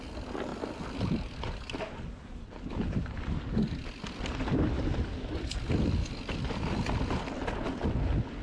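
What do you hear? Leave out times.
Mountain bike riding fast down a dirt trail: tyres rumbling over the dirt and wind rushing over the action camera's microphone, with occasional sharp clicks and knocks from the bike.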